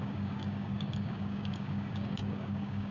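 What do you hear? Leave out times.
Kitchen knife slicing a carrot held in the hand.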